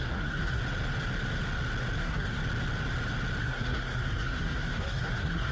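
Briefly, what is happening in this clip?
Vintage Indian 101 Scout motorcycle's V-twin engine running steadily while riding at an even speed, with wind rushing past and a steady high-pitched whine over it.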